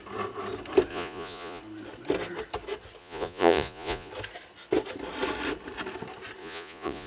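Irregular knocks, clicks and rattles as a cuckoo clock movement is handled and fitted into its wooden case. The loudest knock comes about three and a half seconds in.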